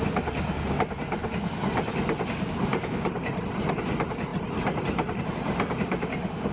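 Walahar Express passenger train passing close by: a steady rumble with rapid wheel clicks from the rail joints.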